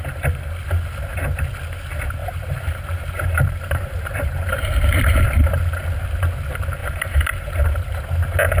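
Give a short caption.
Water rushing and splashing along the hull of a small plywood sailboat driving fast through choppy water, over a steady low rumble of wind on the microphone. The splashes come irregularly.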